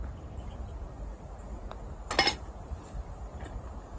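Short tap-in putt: a faint click of the putter striking the golf ball about two seconds in, then a brief, louder rattle as the ball drops into the cup.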